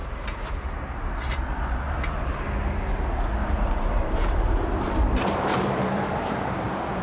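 Propane-fired homemade keg foundry furnace running with a low rumble, while steel tongs and a pouring shank clink several times against a crucible of molten bronze. The rumble stops abruptly about five seconds in.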